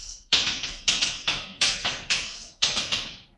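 Chalk writing on a blackboard: an uneven run of about a dozen sharp taps and short strokes as symbols are written, each one dying away quickly.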